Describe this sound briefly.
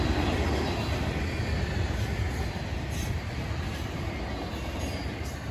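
Freight train cars rolling past.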